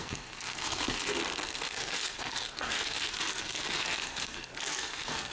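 Clear plastic bag crinkling without a break as nitrile-gloved hands pull a rifle scope out of it, in a run of quick, irregular crackles.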